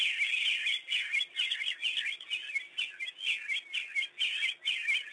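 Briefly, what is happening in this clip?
A pack of African wild dogs giving their high-pitched twittering chorus.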